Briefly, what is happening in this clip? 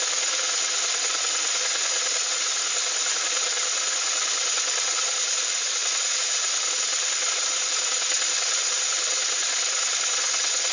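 Gauge one three-cylinder model locomotive chassis with Gresley conjugated valve gear running on compressed air: a steady, even hiss of air through the cylinders, with a faint rubbing rattle of the motion under it.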